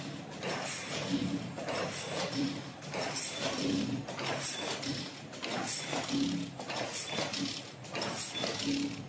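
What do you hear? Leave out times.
Hexagonal wire mesh netting machine running, twisting galvanised wires into mesh.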